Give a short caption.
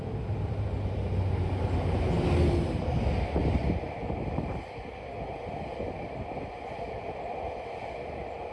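A diesel locomotive passes close by.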